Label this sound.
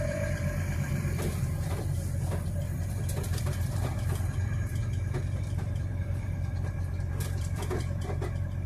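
truck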